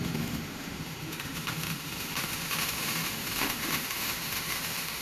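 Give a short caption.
Aluminium pan heating on a gas stove, faint crackling and sizzling as the last water droplets in it boil off, with scattered small clicks over a steady hiss.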